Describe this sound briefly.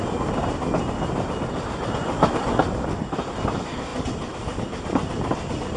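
A 2 ft 3 in narrow-gauge steam train heard from an open carriage window: the carriage rumbles steadily along the track, with irregular clicks as the wheels run over rail joints.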